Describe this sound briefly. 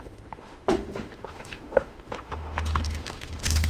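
Close-miked eating of a balut topped with chopped chilies: biting and chewing, with crackling and clicking as the eggshell is peeled and picked. Sharp clicks run throughout, with several louder bursts along the way.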